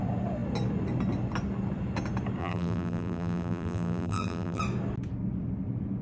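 Two clinks of a ceramic lid against a ceramic pot, each with a short ring, about four and a half seconds in. Before them come scattered small pops and ticks from the simmering black rice, over a steady low hum.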